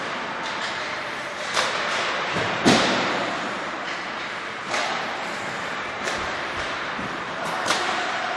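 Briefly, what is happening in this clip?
Ice hockey practice in an indoor rink.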